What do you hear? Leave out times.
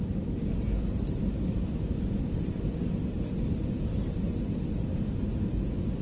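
Steady low rumble of an Airbus A320-216's CFM56 engines and rushing airflow heard inside the cabin on final approach.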